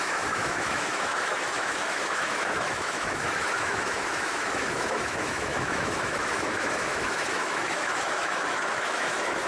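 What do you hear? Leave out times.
Heavy hailstorm: tennis-ball-sized hailstones and rain pelting the garden in a dense, steady clatter. Individual stones strike sharply now and then.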